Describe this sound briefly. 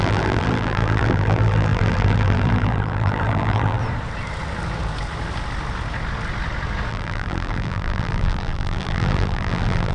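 HMMWV's V8 diesel engine running on minimal throttle as the truck crawls over rough off-road ground, its revs rising and falling.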